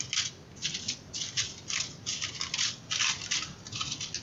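Small plastic zip bags of diamond-painting drills rustling and crinkling as a hand sorts through a pile of them, in short irregular bursts.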